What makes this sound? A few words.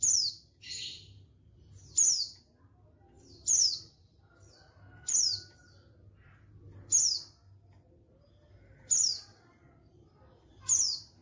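white-eye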